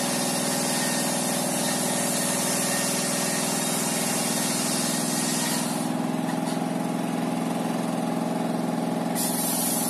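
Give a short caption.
Diesel engine running steadily as it drives a homemade table circular saw, the blade ripping wooden boards lengthwise.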